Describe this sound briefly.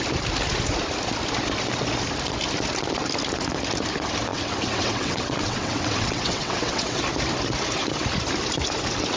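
Rain falling and water running and trickling over a flooded street, as a steady hiss scattered with many sharp drips and splashes.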